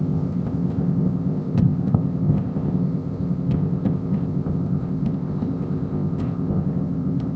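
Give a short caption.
Cabin noise of a 2006 Honda Civic driving slowly in stop-and-go traffic: a steady low rumble of engine and tyres.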